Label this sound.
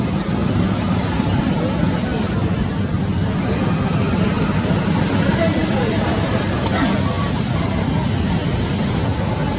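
traffic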